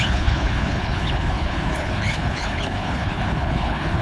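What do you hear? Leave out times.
Delta Air Lines Airbus A330-200 taking off: twin jet engines at takeoff power, a loud steady roar with a high whine. The roar swells as the jet rolls past and the whine drops slightly in pitch as it goes by.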